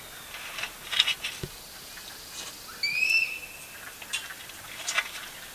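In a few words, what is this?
animal call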